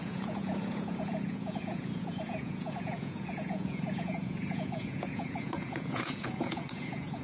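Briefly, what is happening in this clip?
Outdoor forest ambience.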